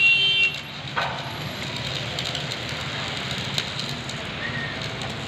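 Electric arc welding on a steel beam: the steady crackling hiss of the arc. A brief high-pitched tone sounds at the very start.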